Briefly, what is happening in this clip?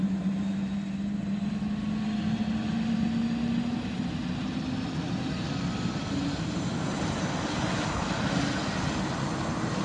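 Medical helicopter's turbine engines and rotor running on the ground, a loud steady whine and whoosh.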